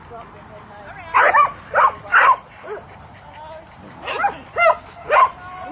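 A dog barking in two runs of short, loud barks: about four close together around one and a half seconds in, then three more near the end.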